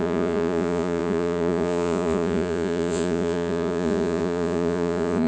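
Multi-function microwave's cooling fan running in its post-cooking cool-down cycle, a steady hum that holds one pitch throughout.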